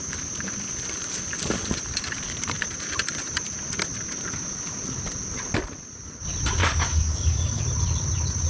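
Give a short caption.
Insects droning steadily on one high pitch, over scattered light clicks and crunches of wood ash being tossed onto garden soil and boots stepping.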